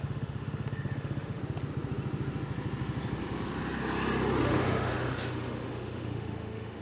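Motorcycle engine running with a fast, even low putter, swelling louder about four seconds in and then easing back down.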